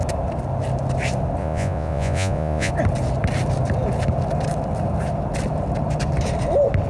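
Basketball dribbled on an asphalt driveway, a few sharp bounces from about two and a half seconds in, with scuffing sneaker footsteps, and one louder sharp bang near the end.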